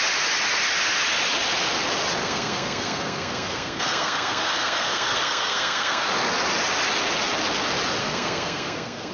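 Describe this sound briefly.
F/A-18 Super Hornet's twin jet engines at full launch power for a carrier catapult shot.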